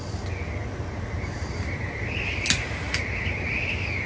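Two sharp clicks about half a second apart from a child-proof torch igniter being worked with gloved hands, over a steady low hum and a faint wavering high tone.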